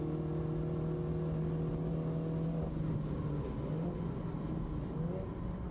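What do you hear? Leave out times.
Inside the cabin of a MINI F56 John Cooper Works, its turbocharged 2.0-litre four-cylinder engine is heard accelerating hard. The pitch climbs steadily through each gear and drops sharply at each of several gear changes.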